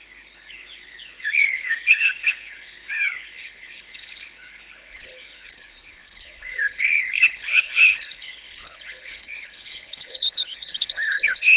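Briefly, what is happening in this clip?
Birds singing.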